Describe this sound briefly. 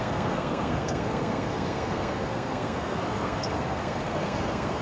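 Steady rushing background noise outdoors.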